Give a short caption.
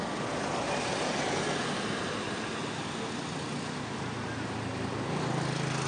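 Outdoor background noise of motorbikes and traffic.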